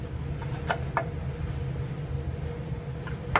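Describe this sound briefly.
Steel bolts clinking and knocking against glass lab beakers as they are lifted out of hydrochloric acid and set into a beaker of water.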